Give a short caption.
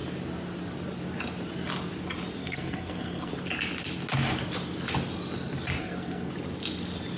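Crab leg shells cracking and snapping as they are broken apart by hand.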